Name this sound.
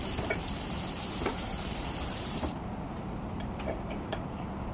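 knife on plate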